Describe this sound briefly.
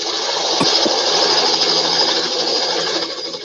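A helicopter sling-load video's soundtrack, picked up through headphones pressed against a computer microphone, so it sounds muffled and hissy. A smooth hiss with a faint low hum swells up and fades away.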